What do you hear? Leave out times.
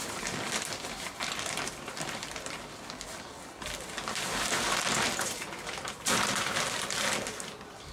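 Plastic compost bag and tarp rustling and crinkling in irregular bursts as potting compost is tipped out of the bag onto the tarp and mixed by hand.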